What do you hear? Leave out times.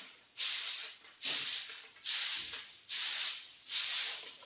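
Grass broom sweeping a dusty earthen floor.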